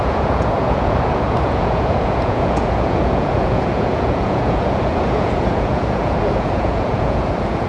Aire de Bois d'Arsy, Autoroute du Nord, Remy, France - Ambience along the highway
Tech Note : Sony PCM-M10 internal microphones.
France métropolitaine, France, 12 August